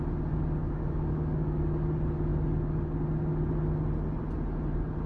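Minibus engine running at a steady cruising speed with road noise, heard from inside the cabin as an even, unchanging hum.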